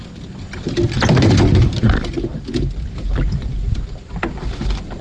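Fishing rods and tackle knocking and rattling against a small boat's hull as they are grabbed and handled, in irregular clicks and knocks, with a louder clatter about half a second in.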